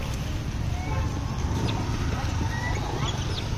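Outdoor roadside background: a steady low rumble with faint distant voices and a few short, faint chirps.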